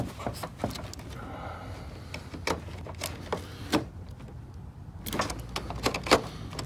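Scattered sharp plastic clicks and rattles of a wiring connector and cables being pushed and worked into place by hand, with a quicker run of clicks over the last couple of seconds.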